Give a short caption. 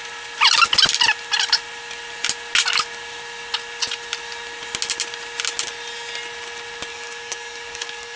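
Hand tools and a plastic air intake duct being handled in a car's engine bay.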